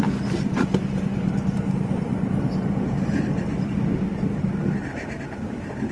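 Diesel locomotive engine running steadily as a low drone, its hum easing off about two thirds of the way through, with a few sharp clicks over it.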